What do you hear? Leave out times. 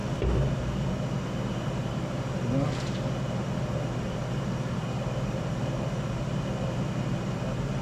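A few short metal clunks and knocks as the blower is worked off a Detroit Diesel 4-53T engine, over a steady droning hum.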